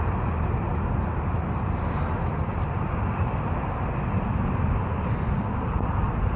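Steady outdoor background noise: a low, uneven rumble with a rushing hiss over it, and one short knock about six seconds in.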